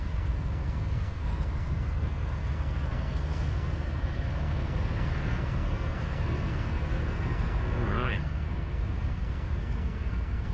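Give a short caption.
Cummins ISX diesel engine of a 2008 Kenworth W900L semi running steadily at low revs, a constant low drone heard from inside the cab as the truck creeps up to the fuel pump.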